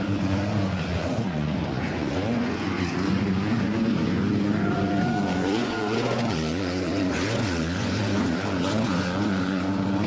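Several off-road motorcycle engines revving unevenly, rising and falling in overlapping pitches, as the bikes struggle to climb out of deep mud ruts.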